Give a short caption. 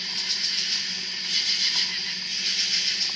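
Night insects trilling together.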